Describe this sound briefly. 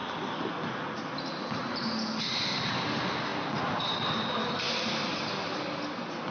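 Basketball being dribbled and played on a hardwood gym floor, with several short high squeaks from players' sneakers.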